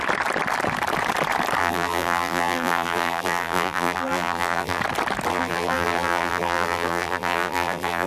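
Steady applause from a small crowd, many hands clapping at once without a break.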